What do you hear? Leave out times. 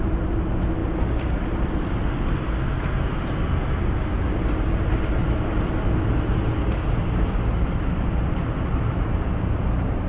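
Steady low rumble of city road traffic, with faint scattered clicks.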